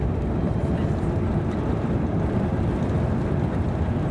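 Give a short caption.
Airbus A350 cabin noise during takeoff: the Rolls-Royce Trent XWB engines at takeoff power give a loud, steady noise through the fuselage as the aircraft leaves the runway.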